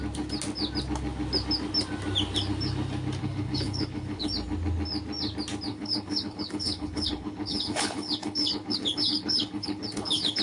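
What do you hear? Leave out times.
Baby chicks peeping over and over, many short high falling cheeps overlapping, with scattered sharp taps on the plastic basin.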